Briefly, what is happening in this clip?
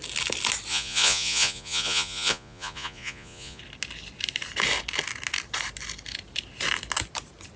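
Paper and stickers handled on a journal page: peeling, rustling and crackling with small sharp clicks as pieces are placed with tweezers and pressed down by hand. It comes in several spells.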